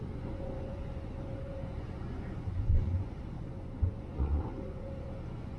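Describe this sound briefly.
Manly ferry's engines running steadily under way, with a constant hum and a low rumbling noise bed.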